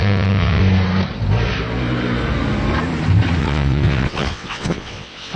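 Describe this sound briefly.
Yamaha motocross bike engine.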